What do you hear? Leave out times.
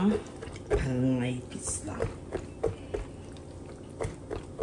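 Hands and a fork working seasoning paste under the skin of a raw turkey in a bowl.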